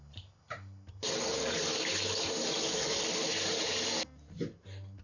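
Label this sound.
water tap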